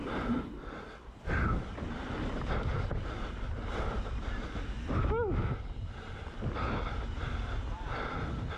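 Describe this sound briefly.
Mountain bike running fast down a rough dirt trail, heard from the rider's camera: a continuous rattling and clattering of the bike over the ground, with tyre noise throughout.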